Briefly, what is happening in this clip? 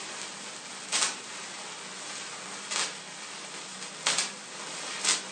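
Handheld sparkler burning.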